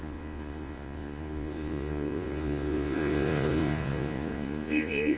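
A motor vehicle's engine passing close by on the street, swelling to its loudest about three seconds in and then fading. A person's voice comes in near the end.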